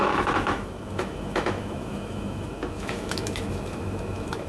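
Soft rustle of sponge cake pieces being dropped by hand onto whipped cream in a glass bowl, followed by a few light clicks and taps of handling against the bowl, a quick cluster of them about three seconds in.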